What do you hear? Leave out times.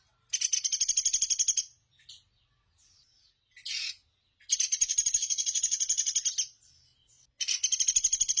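Sunda pygmy woodpecker (pelatuk beras) calling repeatedly.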